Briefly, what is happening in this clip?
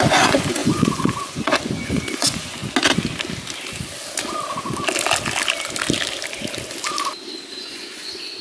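A metal ladle knocking and scraping against a steel wok and a mesh strainer while noodles boil in water, in irregular clicks and clanks.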